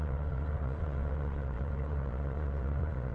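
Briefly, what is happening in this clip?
Moto Guzzi V7's air-cooled V-twin running steadily while the bike cruises along a road, heard from on board.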